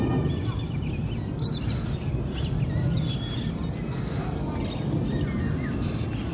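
Small birds chirping now and then over a steady low background rumble, with a couple of sharp clicks.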